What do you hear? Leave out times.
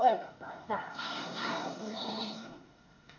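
A young girl's voice, talking and vocalising in snatches without clear words, with short pauses between.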